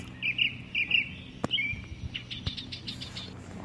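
Small birds chirping: a series of short, quick chirps in the first half, then a fast run of brief notes past the middle. A single sharp click sounds about one and a half seconds in.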